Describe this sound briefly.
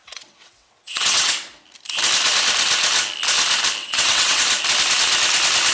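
Milwaukee FUEL cordless impact wrench hammering the pinion yoke nut tight on a GM 9.5-inch 14-bolt axle, in three runs.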